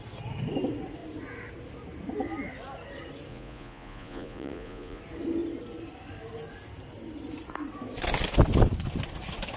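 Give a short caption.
Sialkoti high-flyer pigeons cooing over and over in a wire-mesh loft.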